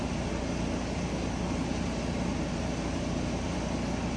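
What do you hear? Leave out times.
A small engine running steadily, plausibly the spray rig's pump engine, under the hiss of water spraying from a hose nozzle.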